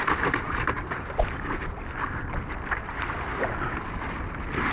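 Wind and choppy sea water washing against a small wooden fishing boat, with four short sharp knocks in the first second and a half, the loudest about one and a half seconds in.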